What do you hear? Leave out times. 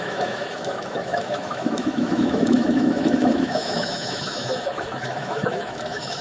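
Scuba diver's regulator breathing underwater.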